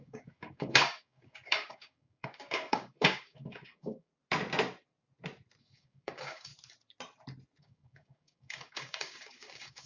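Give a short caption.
Irregular crinkling, scraping and knocking as a sealed box of hockey trading cards is unwrapped and opened by hand, with the packaging handled in short bursts.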